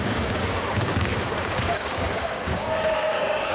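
A basketball being dribbled on a hardwood court, its bounces landing as repeated dull thuds that echo in a large sports hall.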